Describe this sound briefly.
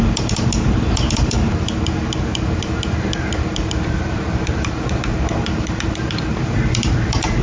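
Logitech G203 mouse's main button, an Omron switch, being clicked over and over in irregular pairs and short runs; the clicks are crisp but not very loud.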